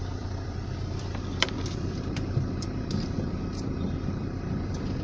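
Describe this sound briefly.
Car engine running at low revs, heard from inside the cabin: a steady low hum, with a few short clicks now and then.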